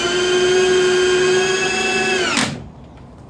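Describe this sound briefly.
Makita cordless drill driver working into the bifold door frame: a few short trigger bursts.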